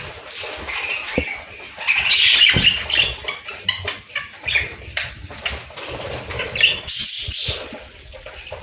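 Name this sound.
budgie chicks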